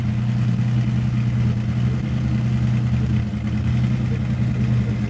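Vintage racing car engine idling steadily, a low, even, pulsing note.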